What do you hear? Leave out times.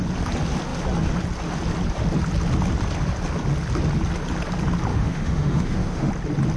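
Wind buffeting the microphone, with water washing along the hull of a small sailboat heeled over and sailing upwind through chop.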